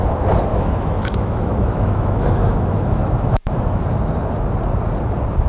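Steady low outdoor rumble with some hiss, cutting out for an instant a little past halfway.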